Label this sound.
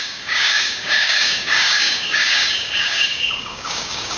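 parrot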